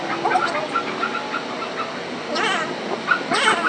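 A dog whining in short high calls, then two longer falling whines in the second half. The recording plays at two and a half times normal speed, which raises the pitch and quickens the calls.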